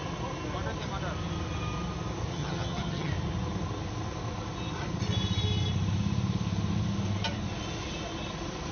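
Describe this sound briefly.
Metal spatula striking and scraping a large flat iron griddle as tomatoes and capsicum are chopped and stirred in butter.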